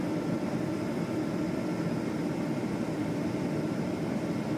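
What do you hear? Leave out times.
Steady cabin noise inside a Boeing 777-200ER near the wing: the Rolls-Royce Trent jet engines and rushing airflow, with several steady whining tones over it.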